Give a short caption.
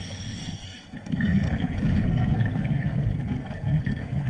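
Scuba regulator breathing underwater.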